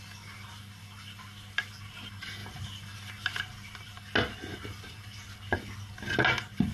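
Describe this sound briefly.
Hands handling a screw and an angle grinder on a plywood board: scattered light clicks and knocks.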